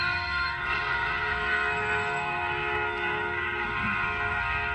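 Grade-crossing warning bells ringing continuously, a steady ringing chord of several tones, with a train approaching underneath.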